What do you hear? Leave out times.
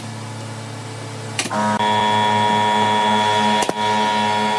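Pneumatic nail gun firing into wood, about ten sharp shots spaced unevenly, over a steady machine hum.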